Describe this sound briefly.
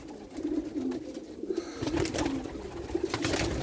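A flock of racing pigeons cooing in a loft: a steady, overlapping low cooing.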